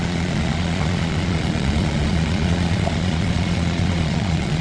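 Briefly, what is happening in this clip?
A heavy vehicle's diesel engine idling steadily.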